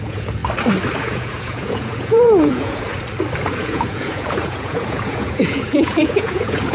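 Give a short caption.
Lake water lapping and splashing around a swimmer close to the microphone.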